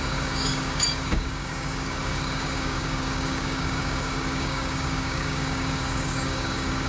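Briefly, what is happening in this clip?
Vehicle engine running steadily.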